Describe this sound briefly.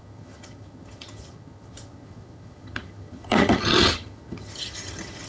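Smartphones being handled on a table. A few faint small clicks.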